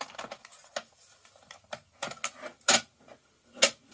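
Sharp clicks and light metallic knocks from the sheet-metal casing of a Dell 48x IDE CD-ROM drive as it is handled and pressed back together. The loudest knocks come about three seconds in and again a second later.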